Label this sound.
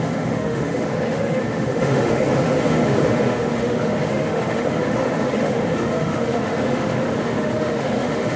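water spray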